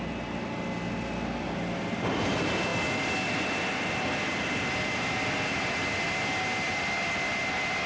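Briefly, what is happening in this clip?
Dental drill running with a steady high whine over a hiss during a tooth extraction.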